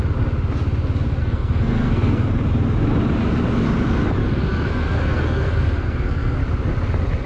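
Bajaj Dominar 400 motorcycle's single-cylinder engine running steadily with even low pulsing as the bike rides slowly along a road, with road and wind noise. The sound cuts in abruptly just after the start.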